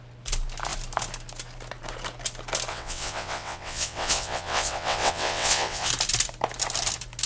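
McDonald's french fries being tipped out of a red cardboard fry carton onto a foil-lined tray: a dense, irregular patter of light ticks and crinkles from the fries landing and the carton and foil rustling. It starts about half a second in, over a low steady hum.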